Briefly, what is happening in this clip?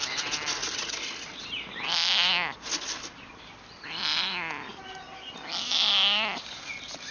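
Calico cat meowing at a person again and again.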